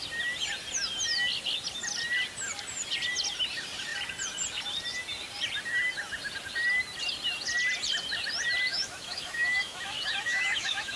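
Several songbirds singing at once, overlapping chirps and trills, with one short note repeated steadily about every three-quarters of a second.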